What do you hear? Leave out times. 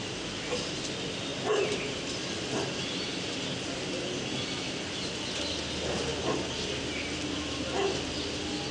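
Steady rain falling on a flooded street, with scattered short animal calls.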